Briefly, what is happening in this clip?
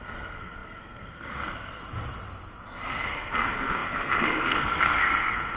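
Echoing sports-hall noise of an indoor futsal game.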